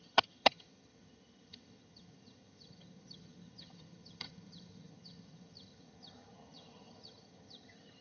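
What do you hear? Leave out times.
Hammer driving a nail through a pre-drilled hole in a steel pipe into a wooden handle.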